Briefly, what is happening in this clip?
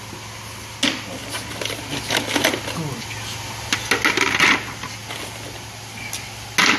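Pieces of honeycomb calcite dropped by hand into a plastic bucket with a perforated insert, about five sharp knocks of stone on plastic spaced irregularly.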